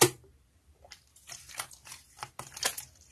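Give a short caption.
White slime stretched and pulled between the hands, giving irregular sticky clicks and crackles.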